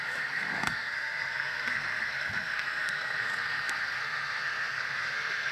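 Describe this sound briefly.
Tsunami sound decoder in a Proto 2000 E8 model diesel locomotive, playing steady twin EMD 567 diesel engine sound through its small speaker as the model runs along the track.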